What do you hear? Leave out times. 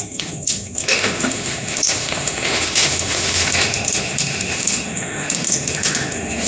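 Cooking oil heating in a pan, with scattered small crackles and pops at irregular intervals over a faint hiss.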